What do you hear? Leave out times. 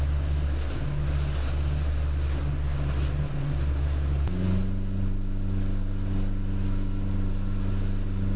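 Small boat's outboard motor running under way, with wind and water rushing past the hull.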